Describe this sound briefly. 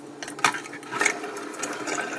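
Cold tap water running and splashing into a stainless-steel sink around a pot of hot wort, cooling it in a water bath, with a couple of clatters.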